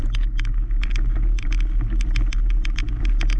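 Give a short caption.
Mountain bike riding over a dirt singletrack trail, heard close up from the riding camera: a steady low rumble with constant irregular rattling and clicking as the bike jolts over the rough ground.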